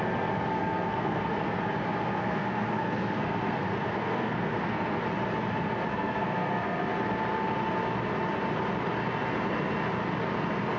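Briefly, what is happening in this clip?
Running sound inside a JR West 223 series 1000 motor car.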